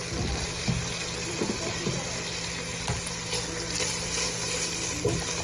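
Chopped bacon sizzling in a pot on the stove as it is stirred with a silicone spatula, with soft knocks of the stirring and a couple of sharp clicks.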